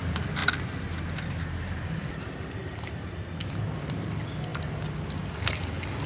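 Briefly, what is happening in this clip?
Cats crunching dry kibble out of plastic cups: a scatter of small irregular crunches and clicks over a steady low rumble.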